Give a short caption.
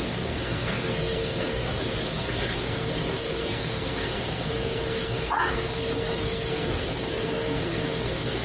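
Steady kitchen hiss with a faint steady hum, broken by a few sharp clicks.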